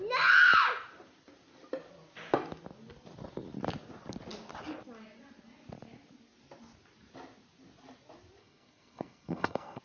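Pages of a comic album being handled and turned: paper rustles and scattered light taps, with a loud burst about half a second in and a denser run of rustling about nine and a half seconds in.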